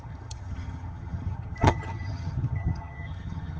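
A 2020 Hyundai Santa Fe's power tailgate opening: a sharp latch click a little under two seconds in, then the gate's motor running under two short steady warning beeps.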